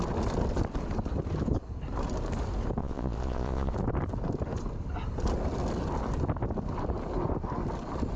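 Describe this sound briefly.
Wind buffeting an action camera as a mountain bike runs down a dry, dusty woodland trail, with tyre noise and frequent knocks and rattles from the bike over bumps.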